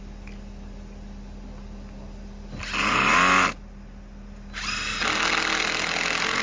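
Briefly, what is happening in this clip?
Cordless drill run in short bursts: two faint brief runs.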